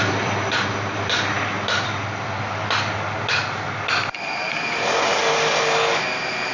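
Distant twin-turboprop airliner droning steadily as it climbs away, with sharp clicks about every half second. About four seconds in, the sound changes abruptly to a steady high-pitched ringing with a second or so of hiss.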